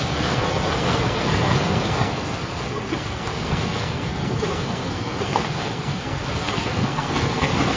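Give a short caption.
Small harbour waves lapping and washing against a concrete slipway edge: a steady rush of water noise that swells and eases a few times.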